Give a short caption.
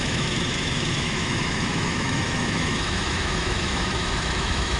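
Helicopter turbine engines and rotor running steadily at a hover, a loud, continuous drone with a deep low rumble, heard from inside the aircraft.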